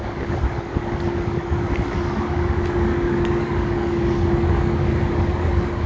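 Peterbilt 389 semi truck's diesel engine idling steadily, a low rumble with a steady hum from about half a second in.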